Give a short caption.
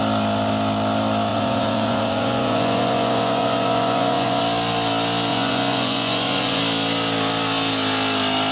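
Full-size pickup truck's engine at wide-open throttle under heavy load as it drags a weight-transfer sled.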